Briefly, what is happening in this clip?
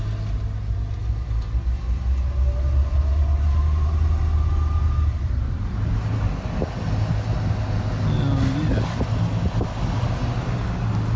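Pickup truck driving, heard from inside the cab: a steady low engine and road rumble.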